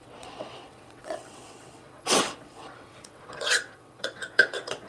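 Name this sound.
handling noise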